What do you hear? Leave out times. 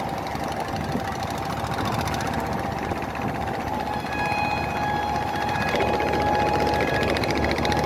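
Engine of a passenger river launch running steadily.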